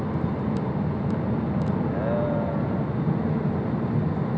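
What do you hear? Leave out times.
Steady low rumble of cabin noise inside an Airbus A320 airliner on final approach: jet engines and airflow, heard through the cabin, with a few faint clicks.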